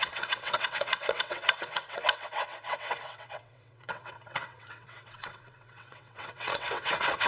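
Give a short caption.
A long kitchen knife sawing back and forth through a crusty loaf of bread, guided between the slats of a bamboo bread slicer, in quick rasping strokes.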